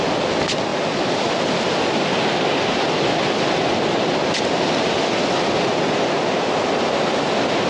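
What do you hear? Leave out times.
Ocean surf washing steadily onto a sandy beach, an even hiss with three brief clicks spread through it.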